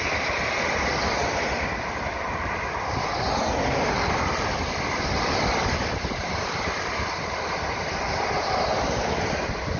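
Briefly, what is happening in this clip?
Motorway traffic passing on a wet road: tyres hissing through surface water and spray, swelling and fading as cars, vans and lorries go by, over a steady low rumble.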